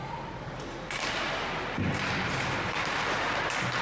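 Ice hockey play: sharp clacks of sticks on puck and ice every second or so, over a rising scrape of skates on the ice.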